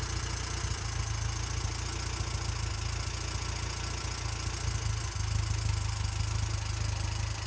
Sound effects > Vehicles
Fiat 600 MOTOR BACK
Back POV of a engine from a Fiat 600 Recorded with: Sound Devices Mix-Pre 6-II, Sennheiser MKH 416.
automobile, car, engine, motor, vehicle